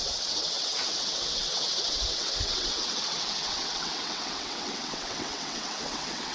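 Shallow creek water running over rocks, under a steady high-pitched drone of cicadas. Two soft low thumps a little over one and a half seconds in.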